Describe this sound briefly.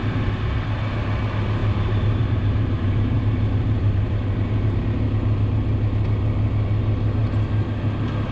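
A farm tractor's diesel engine runs steadily with a deep drone.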